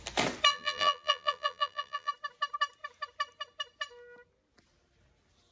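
Handheld air horn blown in rapid short blasts, about six a second for some three seconds, ending in a brief held note. It follows a sudden loud burst about half a second in.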